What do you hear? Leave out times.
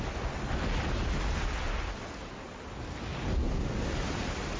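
Storm at sea: heavy waves breaking and washing over a surfaced submarine's deck in strong wind, a steady rush that swells and eases as the seas hit, with deep low rumble.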